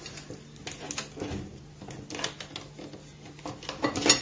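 Handling sounds: light clicks and rustling as a glass baking dish heaped with shelled walnuts is shifted into place, with a louder brushing noise near the end.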